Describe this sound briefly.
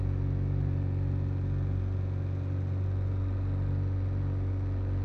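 Light aircraft's piston engine and propeller running steadily from inside the cockpit.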